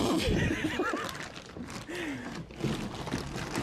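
Plastic wrap rustling and crinkling as it is pulled off a boxed inverter, with a man's short wordless vocal sounds, loudest in the first second and again briefly about two seconds in.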